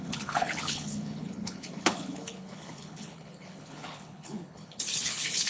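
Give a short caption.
Water splashing on a wet concrete floor as a Labrador puppy is scrubbed by hand.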